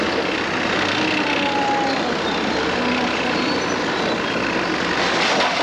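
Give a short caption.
Heavy earthmoving machinery at work: the engines of a loader and dump trucks give a steady, noisy rush with a low hum.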